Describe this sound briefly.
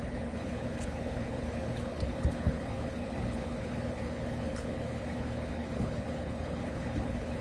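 Steady hum of a running air conditioner, even and unchanging.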